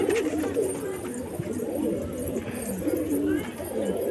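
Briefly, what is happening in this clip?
Several domestic pigeons cooing at once, their low warbling calls overlapping continuously.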